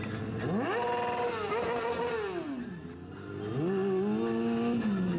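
Sport motorcycle engine revving during a stunt ride. The revs climb steeply about half a second in and hold, fall away just before the middle, then rise again and hold high for over a second as the bike lifts into a wheelie, dropping off near the end.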